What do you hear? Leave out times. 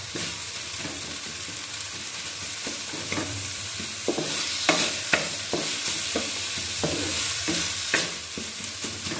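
Chopped onions, tomatoes and green chillies sizzling steadily in hot oil in a metal kadhai, while a wooden spatula stirs them and scrapes and knocks irregularly against the pan.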